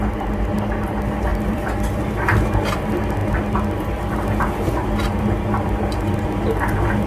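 Kitchen knife cutting canned corned beef into dice on a cutting board: light, irregular taps and clicks.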